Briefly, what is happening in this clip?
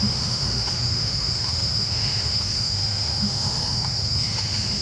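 Forest ambience: a steady high-pitched insect drone over a low rumble, with a few faint scattered calls.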